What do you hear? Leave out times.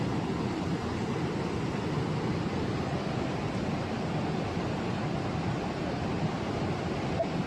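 Swollen, muddy floodwater rushing past as a fast torrent.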